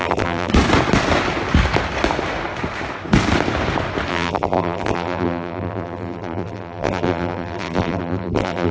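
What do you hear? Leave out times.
Many fireworks and firecrackers going off at once: a steady wash of crackling.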